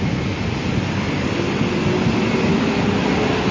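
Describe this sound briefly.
Wind rumbling on the microphone.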